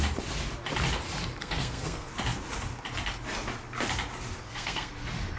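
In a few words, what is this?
wall painting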